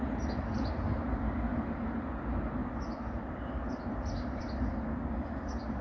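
Small birds giving short high chirps, several in quick pairs, over a steady low background rumble.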